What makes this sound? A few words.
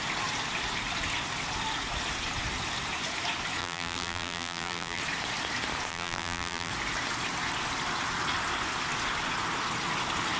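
rain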